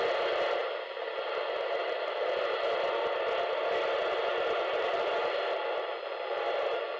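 FM receiver audio from a Yaesu all-mode transceiver tuned to the ARISSat-1 satellite downlink near 145.95 MHz: a loud, hissy signal that dips about half a second in and again near the end. The fading is what the operator takes for the satellite turning as it passes.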